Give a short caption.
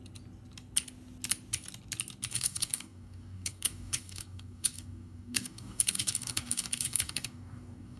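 Typing on a small Vortex Core mechanical keyboard with clicky Cherry MX Blue switches. The pace is uneven.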